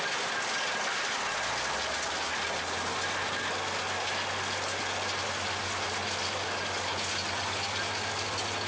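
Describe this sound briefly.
Gold-mining trommel and sluice running: a steady low engine hum under a constant rushing, rattling wash of water and gravel.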